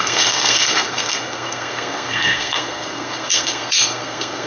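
Handling clicks from RAM modules and a metal hand tool on a workbench: a short rustle at the start, then a few scattered sharp clicks, the two loudest about three and a half and four seconds in.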